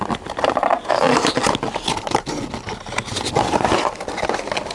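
Cardboard packaging rustling and crinkling as a tablet box's accessory compartment is opened and its cables and charger are taken out, with many irregular clicks and scrapes.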